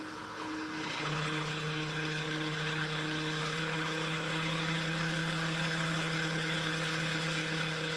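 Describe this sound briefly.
Bridgeport-type milling machine spinning a very small end mill at high speed, cutting welded-up cast aluminium on a motorcycle engine case. Under a steady motor hum, the cut grows louder and harsher in stretches.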